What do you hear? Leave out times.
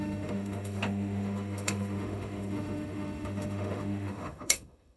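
Hoover DynamicNext washing machine in the main wash of its Cotton 40° cycle: the drum motor runs with a steady low hum while the laundry tumbles with soft knocks.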